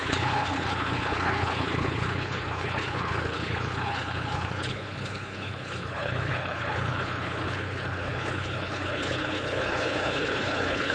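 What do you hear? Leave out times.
Farm tractor's diesel engine running steadily under load as it pulls a plough through heavy soil.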